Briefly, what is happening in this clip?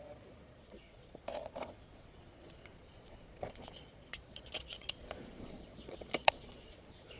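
Metal climbing gear clinking and clicking.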